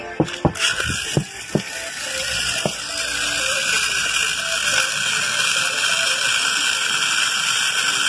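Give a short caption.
Battery-powered toy train motors and plastic gearboxes whirring steadily.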